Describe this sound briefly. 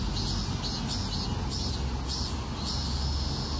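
Cicadas singing in chorus: a steady, shrill, high-pitched drone that pulses in places.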